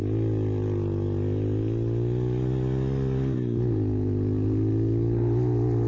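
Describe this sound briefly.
SSR 125 pit bike's single-cylinder four-stroke engine running under way, the revs rising and falling over and over with throttle and gear changes.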